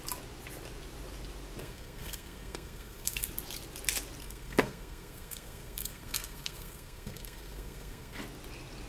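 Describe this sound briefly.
Close-up chewing and biting on fried chicken.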